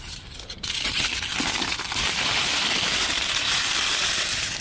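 Aluminium foil crinkling and rustling as a sheet is handled and spread out. It starts about a second in as a dense, crackly rustle.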